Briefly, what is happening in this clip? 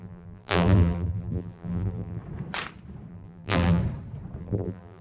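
Black-powder guns fired one at a time.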